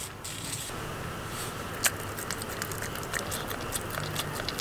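Small dog eating from a hand: many soft, irregular chewing clicks, with one sharper click about two seconds in.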